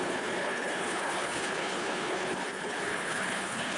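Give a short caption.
A CrossCountry Voyager diesel multiple unit passes with a steady engine drone and wheel noise.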